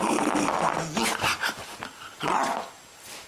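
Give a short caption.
Irish terrier puppy growling in play.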